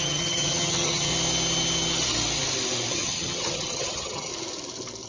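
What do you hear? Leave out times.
Toyota Tundra alternator converted to a brushless three-phase motor, run by an e-bike brushless controller on a 56 V battery.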